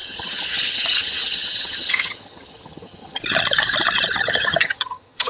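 A hit from a glass water bong. Hissing air and flame come with water bubbling in the bong as the smoke is drawn through, for about three seconds. After a short pause there is a second, shorter stretch of bubbling and gurgling.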